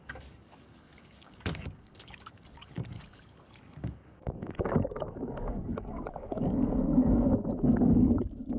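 Light knocks and water splashes against a sit-on-top kayak as a wire keep net is handled over the side, then, from about halfway on, a louder, muffled rumbling and gurgling of water heard from below the surface.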